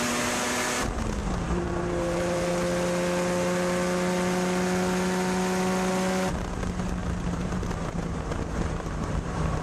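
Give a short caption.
Turbocharged 13B twin-rotor engine of a Mazda RX7 FC3S heard from inside the cabin under hard acceleration on track.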